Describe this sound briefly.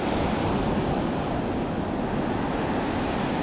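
Ocean surf breaking and washing up the sand, a steady rush of water, with wind buffeting the microphone.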